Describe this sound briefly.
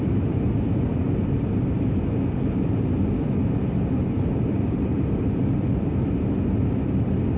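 Airbus A320 in flight heard from inside the cabin: steady, deep engine and airflow noise, even throughout.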